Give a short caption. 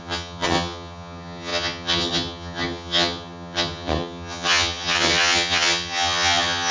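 Metal clicks, clinks and knocks of hand work on a race car's front hub and Wilwood brake mount as the bolts are loosened and thin metal shims are taken out.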